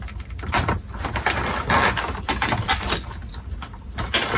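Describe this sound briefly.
Hands handling a doll in its plastic packaging: irregular small clicks and rustles of plastic, with a few sharper clicks.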